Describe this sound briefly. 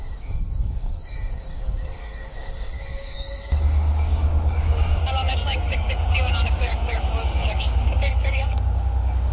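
Metrolink commuter train with bilevel coaches rolling past close by: steady rumble with wheels clicking over the rail joints.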